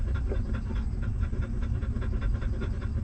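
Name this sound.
dog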